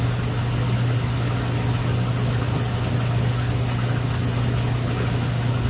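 Room tone: a steady low hum under an even background hiss, with no distinct events.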